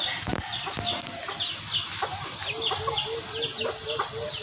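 Chickens: a run of high, falling peeps about three a second, with a hen's short low clucks joining just past halfway at about the same pace. A few sharp knocks about half a second and a second in.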